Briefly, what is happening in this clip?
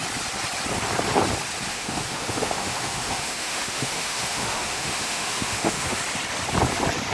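A waterfall pouring onto rocks close by: a steady, loud rushing noise, with irregular gusty thumps of spray and wind hitting the microphone.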